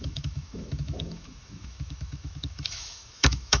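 Computer keyboard typing, a run of short key clicks, with two louder clicks close together near the end.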